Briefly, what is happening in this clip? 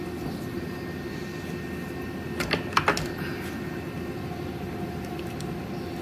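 A few sharp metal clicks as the steel parts of a lube pump head are handled and worked loose.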